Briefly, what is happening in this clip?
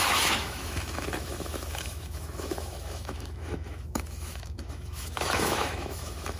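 Hands squeezing and crumbling clumps of powdery reformed chalk and baking soda.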